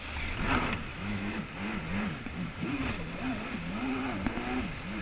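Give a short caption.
Jet ski engine revving up and down again and again as the throttle is worked through rough surf, over the rush of water and spray.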